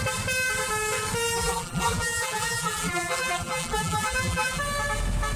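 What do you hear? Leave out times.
Road traffic and engine noise.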